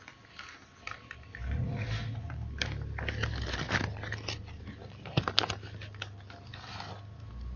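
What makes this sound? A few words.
plastic bag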